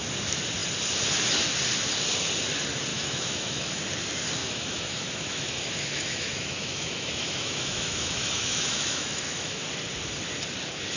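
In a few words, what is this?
surf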